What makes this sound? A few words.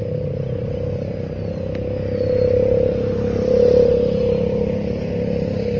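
vehicle engine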